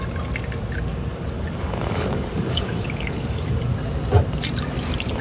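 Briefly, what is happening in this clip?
Water dripping and splashing from the air-lift tubes of an air-powered deep water culture bucket into the net pot, pushed up by bubbles from the air pump.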